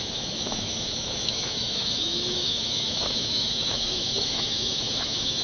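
Steady, high-pitched chorus of forest insects chirring without a break, faint and continuous.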